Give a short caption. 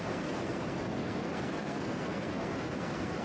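A river in flood rushing through whitewater below a dam: a steady, even rush of fast water.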